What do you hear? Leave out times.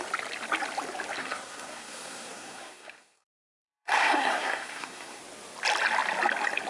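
Single-bladed canoe paddle strokes in calm lake water.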